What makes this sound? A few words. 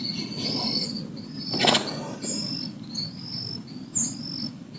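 insect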